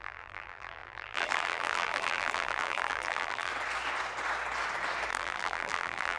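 Members of a legislative chamber applauding at the end of a speech. It is quieter for about the first second and a half, then swells suddenly into loud, steady clapping.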